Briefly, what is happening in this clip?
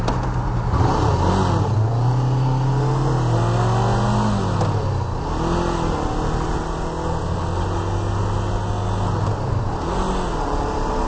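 Sport motorcycle riding at road speed: a steady rush of wind over the microphone with the engine underneath.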